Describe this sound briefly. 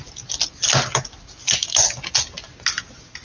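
Irregular clicks, taps and short scratchy rustles of a shipping box of records being opened by hand, as its packing is worked loose.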